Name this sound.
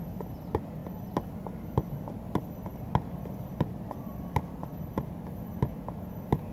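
soccer ball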